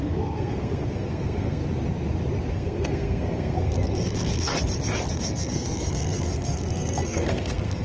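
Spinning reel being cranked to reel in a hooked trout, over a steady low rumble, with a few light water splashes from the fish near the end.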